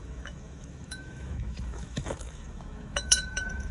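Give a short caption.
Water from a garden hose running into a glass jar.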